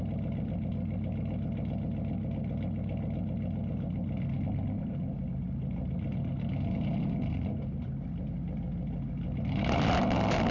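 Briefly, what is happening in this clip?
Ford F-150 pickup's engine idling, heard at the tailpipe.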